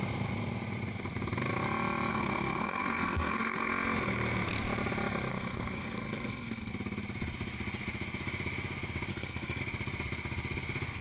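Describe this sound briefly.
Sport quad's engine heard from the rider's seat, running under throttle on a dirt track with several sharp clicks.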